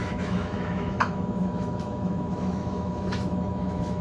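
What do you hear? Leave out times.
Cardboard packaging being handled.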